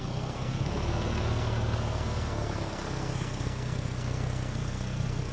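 Small outboard motor running steadily below full throttle, pushing the boat through shallow marsh water. Its tone dips briefly about halfway.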